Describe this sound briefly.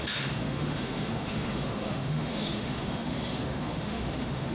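Beef and horumon (beef offal) sizzling steadily on a wire grill over a charcoal burner.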